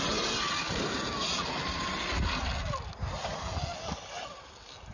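Sur-Ron electric dirt bike's motor whining, rising and falling in pitch with the throttle, and its tyres on dirt as it climbs the trail, fading as it rides away.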